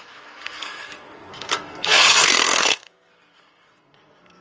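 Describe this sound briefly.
Cordless impact wrench on the wheel bolts of a Lamborghini Urus, during a winter-tyre change.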